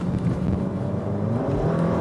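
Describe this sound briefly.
Turbocharged 1.8 TSI four-cylinder of a tuned Skoda Octavia heard from inside the cabin while driving, over road noise. The engine note climbs and drops back several times as the car accelerates and changes gear.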